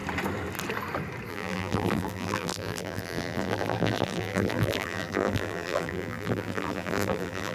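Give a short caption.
Fish-trap rope being hauled hand over hand into a wooden outrigger boat: irregular knocks, clicks and scrapes of the line and hands against the hull, over a steady background hiss.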